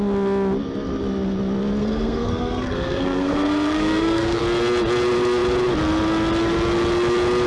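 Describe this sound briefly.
Triumph Daytona 675R's 675 cc three-cylinder engine at racing revs under hard throttle, with a steady wind rush over the bike.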